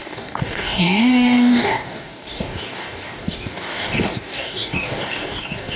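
Small birds chirping faintly, with many short, quick calls through the second half. About half a second in, a person gives a brief hum that rises in pitch and then holds.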